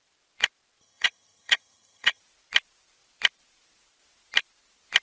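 Media player menu navigation clicks: eight short, sharp clicks, one for each step down the folder list. They come about half a second apart, with a pause of about a second after the sixth.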